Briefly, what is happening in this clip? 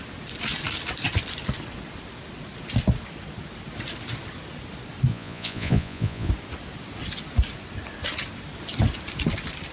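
Kittens playing on a bedspread, chasing a feather teaser wand: faint, scattered rustling and scratching of fabric with a few soft knocks as they pounce and scramble.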